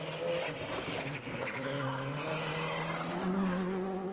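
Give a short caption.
Škoda Fabia Rally2 Evo rally car's turbocharged four-cylinder engine revving hard on a gravel stage, its pitch climbing and dropping again and again through gear changes and lifts. A hiss of tyres on loose gravel comes and goes over the engine.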